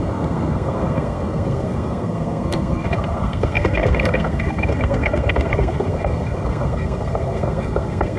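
Steady low rumble of wind and sea water, with faint irregular clicking from about three seconds in as an ultralight spinning reel is wound in.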